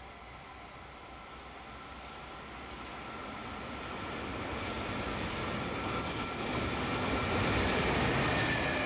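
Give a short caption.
A long container freight train approaching and passing at speed.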